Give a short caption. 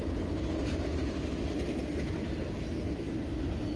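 Autorack freight cars rolling past at speed: a steady rumble of steel wheels on the rail, with occasional clicks of wheels over the joints.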